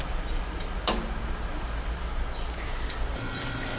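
Steady low rumble of outdoor background noise with two sharp clicks in the first second or so. Near the end it gives way to a steady electrical hum.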